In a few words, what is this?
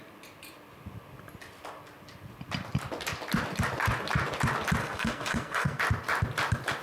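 applause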